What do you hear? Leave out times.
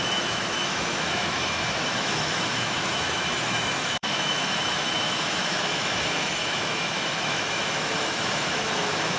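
Twin-engine F/A-18 Hornet jets running at ground idle as they taxi out, a steady rushing jet noise with a high turbine whine on top.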